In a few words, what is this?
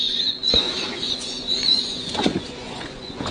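scream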